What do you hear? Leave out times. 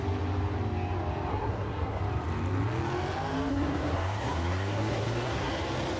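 Drag-racing car's engine revving hard through a tyre-smoking burnout.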